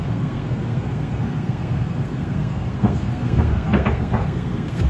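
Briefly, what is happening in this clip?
NYC Subway R142 train running on the rails, heard from on board: a steady, heavy rumble of wheels and running gear.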